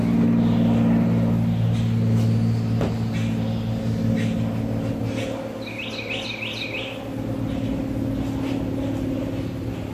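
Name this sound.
bird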